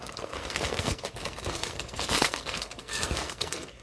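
Clear plastic packaging crinkling as it is handled and pulled open, an uneven run of crackles.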